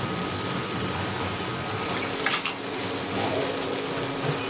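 Chopped pork intestines sizzling steadily in hot oil in a frying pan as they stir-fry, with a brief click about halfway through.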